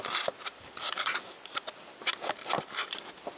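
Handling noise from a camera being picked up and propped back in place: irregular clicks, scrapes and rustles, with a sharp click a little under a second in.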